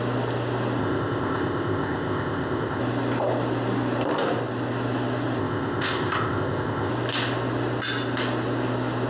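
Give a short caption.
Scattered light taps and clicks, about a dozen spread unevenly.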